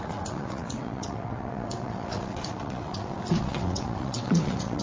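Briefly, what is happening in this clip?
Footsteps going down a railcar's metal steps onto gravel ballast.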